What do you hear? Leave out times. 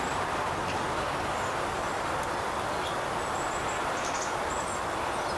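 A steady low outdoor rumble, with faint, short, high chirps of small songbirds scattered throughout.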